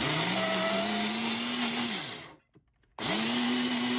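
Ninja personal blender puréeing drained canned beets. The motor spins up, runs about two and a half seconds and winds down, then starts again after a half-second pause.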